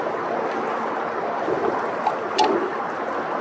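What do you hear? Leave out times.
Choppy water splashing and slapping against the hull of a small plastic boat running under an electric trolling motor, with a faint steady hum under the splashing.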